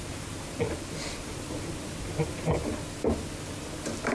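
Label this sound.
glass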